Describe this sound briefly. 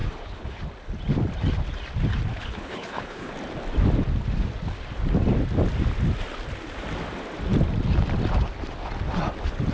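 Wind buffeting the microphone in gusts over the wash of sea waves.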